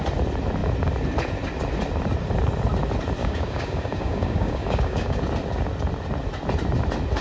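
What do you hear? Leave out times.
Heard from an open carriage window, a passenger train runs along steadily: a rumble of wheels with wind, and wheels clicking over rail joints.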